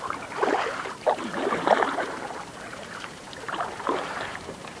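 Kayak paddle strokes, the blade dipping and splashing in calm water about three times.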